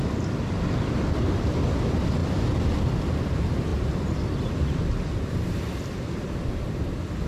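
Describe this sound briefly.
Wind rumbling on the microphone over surf washing against a rocky shoreline.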